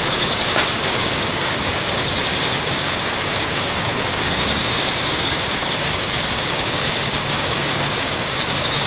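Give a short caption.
Outdoor ambience: a steady hiss with insects trilling in short, rapid, high-pitched pulsed bursts that recur throughout.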